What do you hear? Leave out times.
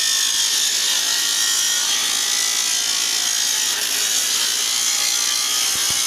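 Electric angle grinder with a sanding disc running and abrading a board's surface: a steady motor whine under a loud, high scratchy hiss.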